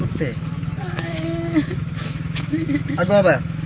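A young woman's pained voice: one long drawn-out moan about a second in and a short cry past three seconds, from her hurt foot. A steady low engine-like drone runs underneath.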